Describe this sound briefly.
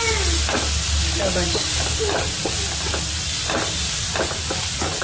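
Chopped onions and green chillies frying in oil in a non-stick pan, sizzling, while a wooden spatula stirs and scrapes against the pan.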